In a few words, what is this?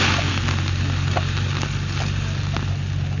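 sizzling steak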